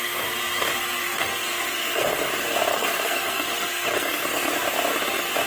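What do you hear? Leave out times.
Electric hand mixer running steadily, its beaters whirring through a thick creamy batter in a stainless steel bowl, with a few short knocks as the beaters touch the bowl.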